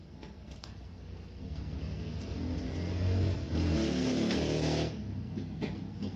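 A motor vehicle engine running and revving, growing louder to a peak about three and a half to four and a half seconds in, then dropping off suddenly. A few light clicks sound near the start and end.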